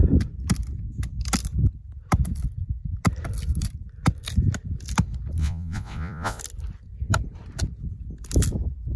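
Wood fire crackling with sharp, irregular pops and snaps, several a second, over a steady low rumble.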